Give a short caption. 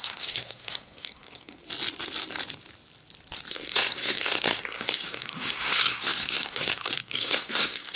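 Clear plastic bag crinkling and rustling as it is handled and unwrapped from around a small object, in irregular spells with a few short pauses.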